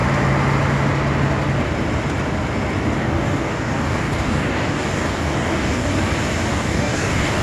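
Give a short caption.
Concrete mixer truck driving, heard from inside the cab.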